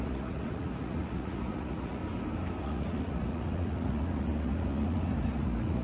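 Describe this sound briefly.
Steady low mechanical drone of an airliner's ground and air-conditioning machinery heard at the jet bridge and boarding door.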